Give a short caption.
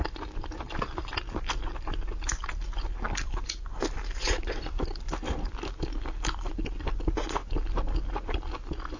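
Close-miked chewing and biting of a large pork sausage: a dense, continuous run of moist clicks and smacks from the mouth.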